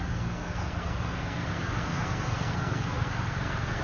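Steady low background rumble with a faint hum, no distinct events.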